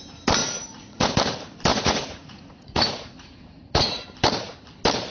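About ten pistol shots fired in an uneven string, some in quick pairs, each a sharp crack with a brief metallic ring as steel targets are struck.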